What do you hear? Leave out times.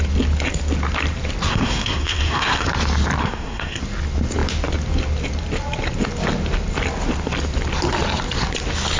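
Close-miked chewing and biting of a mouthful of rice, with small crunches and mouth clicks and the odd tap of a fork in a plastic takeaway container. The rice is firm and undercooked, which the eater calls hard and half raw.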